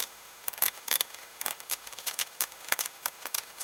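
A breaker bar and socket being handled at the wheel's lug nuts: a string of irregular, sharp metallic clicks and clinks.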